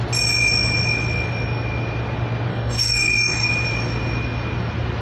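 Small altar bell struck twice, about two and a half seconds apart, each stroke ringing out and fading over about two seconds, over a steady low hum. The bell is rung at the elevation of the chalice during the consecration of the Mass.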